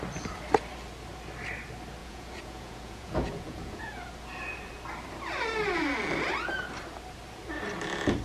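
An interior door creaking on its hinges as it is swung open, a squeal that falls and then rises in pitch for about a second and a half midway. Scattered handling clicks and a thump come before it, and a couple of sharp knocks follow near the end.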